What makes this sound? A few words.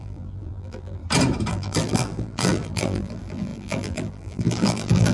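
clicks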